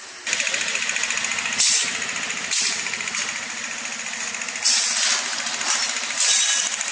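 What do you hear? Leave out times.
Compressed air hissing from a pneumatic robot's valves and tubing.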